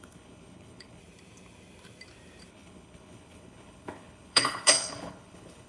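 Kitchenware clinking: a soft knock, then two sharp, ringing clinks in quick succession about four and a half seconds in, with only faint ticks otherwise.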